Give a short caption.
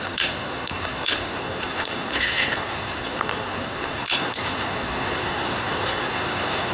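Hand pruning shears snipping twigs over a stainless steel wood-burning camp stove.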